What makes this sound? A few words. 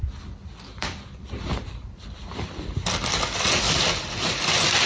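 fabric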